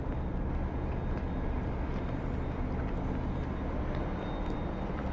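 Diesel engine of a harbour tug running with a steady low drone, with a few faint clicks over it.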